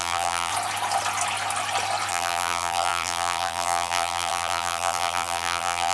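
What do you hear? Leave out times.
Steady trickling splash of water falling from a filter return pipe into a tank's water, over a low steady hum.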